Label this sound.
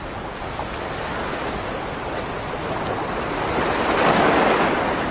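ocean waves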